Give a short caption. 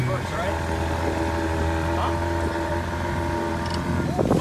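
Small outboard motor pushing an aluminium jon boat, running at a steady higher speed after being put in gear.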